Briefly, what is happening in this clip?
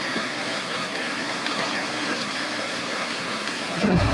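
Shallow rocky creek running steadily over stones.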